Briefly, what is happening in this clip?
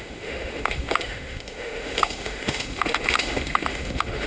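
Mountain bike rattling over a bumpy dirt trail at speed: many sharp clicks and knocks from the bike over a steady low rumble of wind and tyres on the camera's microphone.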